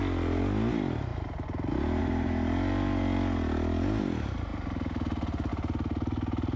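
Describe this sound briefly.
Enduro dirt bike engines revving hard in repeated bursts, the pitch climbing and dropping with each twist of the throttle while the bikes work through deep mud.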